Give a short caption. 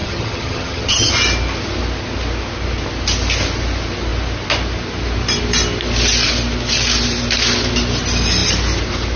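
Metal slotted spatula scraping and tapping against a frying pan and the wooden floor as paper banknotes are scooped into the pan, with the notes rustling. The scrapes come in irregular short strokes.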